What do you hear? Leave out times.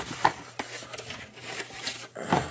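Packaging being handled and pulled open to get a coin set out: an irregular run of crinkles and sharp little clicks.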